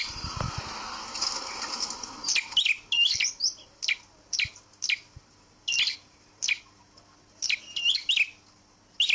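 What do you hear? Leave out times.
A prenjak (prinia) calling over and over.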